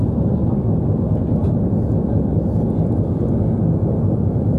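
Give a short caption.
A moving vehicle heard from inside: a steady low rumble of motor and road noise.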